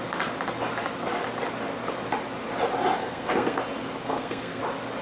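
Light clicks and rustles of hands handling a cardboard box and small plastic doll accessories, in scattered clusters with a run of sharper clicks near the start and another about three to four seconds in.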